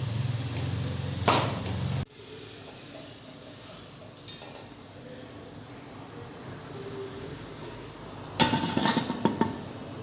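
Oil sizzling around deep-frying baatis over a low hum, with a metal clink about a second in, then a sudden drop to quieter room noise. Near the end comes a short burst of metal clattering as the fried baatis are tipped from a wire strainer into a steel bowl.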